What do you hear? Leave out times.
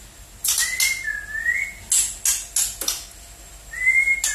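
Juvenile white-rumped shama (murai batu trotol) giving its 'tretekan' call: irregular bursts of sharp, dry rattling clicks.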